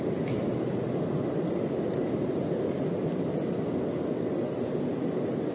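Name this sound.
traffic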